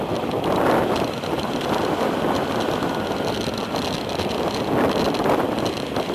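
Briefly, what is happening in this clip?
Wind rushing over the microphone of a handlebar-mounted camera on a moving bicycle.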